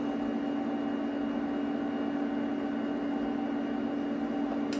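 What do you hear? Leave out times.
Steady hum of the cooling fans of running vintage HP test instruments.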